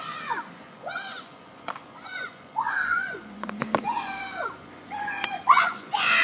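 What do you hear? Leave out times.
A young child's voice.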